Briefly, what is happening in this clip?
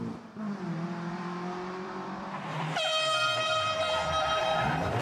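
Volvo rally car's engine revving hard, climbing and dropping through gear changes as it passes on a tarmac stage.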